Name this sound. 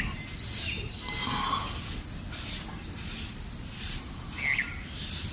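birds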